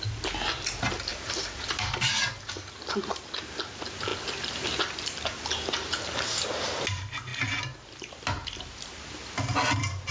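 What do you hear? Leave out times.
Close-miked eating at the table: metal spoons and chopsticks clinking against bowls and the hotpot, with chewing sounds in between.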